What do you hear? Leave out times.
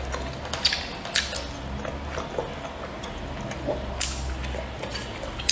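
Close-miked eating: wet chewing and mouth sounds, with wooden chopsticks clicking against a ceramic rice bowl in many short sharp ticks.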